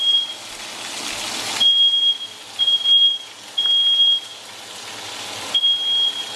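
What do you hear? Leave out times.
Smoke alarm sounding its repeating three-beep pattern.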